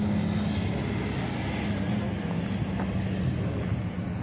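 A vehicle engine idling steadily, a low even hum.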